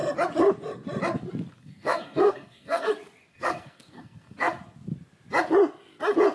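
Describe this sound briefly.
Large dog barking over and over: guarding barks from a mother dog protecting her puppies.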